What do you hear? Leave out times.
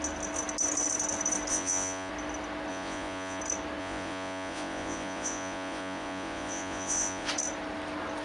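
Feather wand cat toy being flicked and batted by a kitten.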